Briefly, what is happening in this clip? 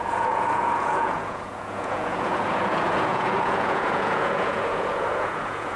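Footsteps and light knocks around a car.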